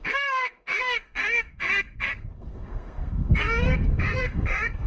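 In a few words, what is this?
duck call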